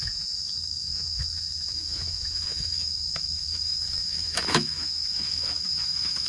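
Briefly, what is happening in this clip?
Steady, high-pitched drone of insects.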